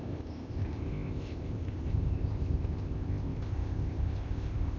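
Roadside street noise: a low rumble of road traffic that grows louder about two seconds in.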